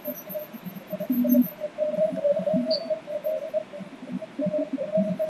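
Chalk writing on a blackboard: faint, irregular scratching and tapping as words are written.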